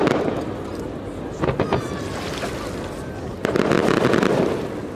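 Aerial firework shells exploding. There is a boom at the start, a quick run of crackling pops about two seconds in, and another drawn-out boom near the end.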